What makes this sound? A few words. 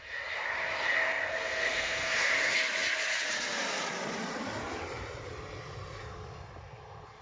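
jet aircraft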